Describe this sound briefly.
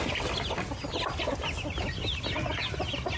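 Chickens clucking while they feed, with a busy scatter of small ticks and calls.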